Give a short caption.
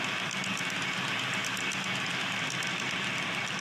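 Model freight cars rolling past on the track, a steady rolling hiss with rapid wheel clicking.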